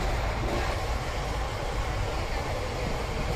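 Steady rumble of a moving passenger train, heard from inside the coach: the wheels running on the rails.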